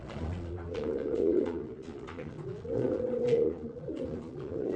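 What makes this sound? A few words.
pigeon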